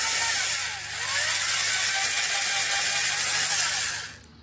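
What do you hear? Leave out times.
Electric drill running under load as its bit bores into the stem of a carved pine bear's eye.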